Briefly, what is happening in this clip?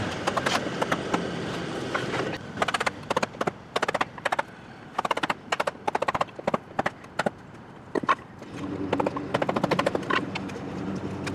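Rubber mallet striking a wooden block to tap a vinyl Trim-A-Slab tapered expansion joint strip down into the gap between a foundation wall and pavers: repeated sharp knocks, often in quick runs of taps.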